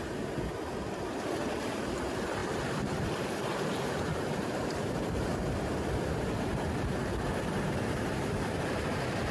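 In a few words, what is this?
wind and surf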